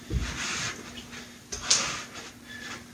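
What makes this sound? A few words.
breathing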